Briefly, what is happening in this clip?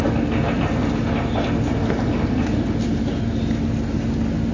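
Steady low engine hum with a constant droning tone, unchanging throughout.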